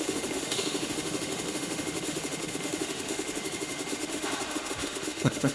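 Lamborghini Countach LP400's V12 engine idling with a fast, even pulse, with a few louder low pulses near the end.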